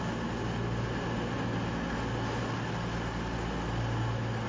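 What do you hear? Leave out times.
Class 221 Voyager diesel-electric train's engines running steadily.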